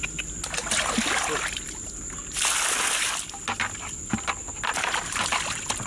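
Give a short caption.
Muddy water sloshing and splashing as a plastic bucket is scooped through a shallow puddle and tipped out, in repeated bursts of pouring water with small splashes between them.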